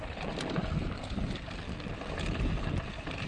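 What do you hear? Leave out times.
Wind buffeting the microphone of a camera carried on a mountain bike ridden along a dirt singletrack, over a steady low rumble and rattle of tyres and bike on the trail.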